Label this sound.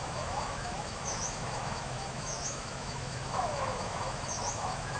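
rooster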